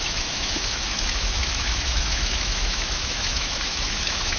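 Heavy summer downpour falling steadily and splashing into puddles, a constant hiss of rain with a low rumble underneath.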